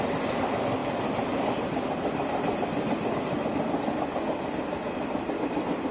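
Orange-and-green suburban electric train running on the line, a steady rumble of wheels on rail with some clickety-clack over the rail joints.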